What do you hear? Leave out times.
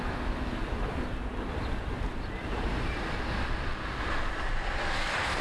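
Freight train of covered wagons rolling past: a steady rumble and clatter of wheels on rail.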